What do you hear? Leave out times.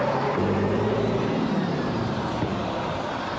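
A bus engine running as the bus pulls away and drives off.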